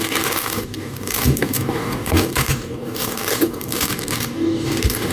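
Foil trading-card packs crinkling and rustling as they are pulled out of a cardboard wax box, in irregular crackles and clicks, the sharpest about two and a half seconds in.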